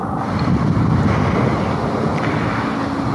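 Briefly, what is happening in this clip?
Steady outdoor background noise with wind buffeting the microphone.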